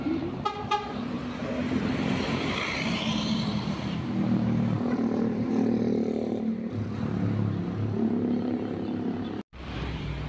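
Intercity coach bus passing close by with its engine running, sounding its horn in short blasts about half a second in and then in longer tones that change pitch. The sound cuts off abruptly about nine and a half seconds in.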